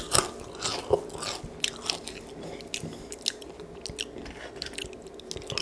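A person chewing a mouthful of food with the mouth closed, close to the microphone: a run of small, irregular clicks and crunches.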